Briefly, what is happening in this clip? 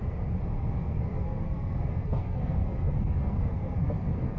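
Running noise of a Puyuma express train (a TEMU2000 tilting electric multiple unit) at speed, heard inside the carriage: a steady low rumble of wheels on rail with a few faint clicks.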